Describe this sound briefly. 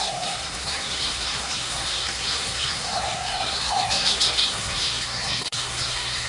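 Water trickling from a small rock fountain.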